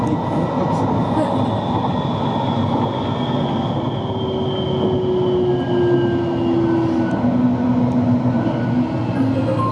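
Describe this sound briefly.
Modern electric tram running fast on rails: steady rolling and running noise with the whine of its electric traction drive.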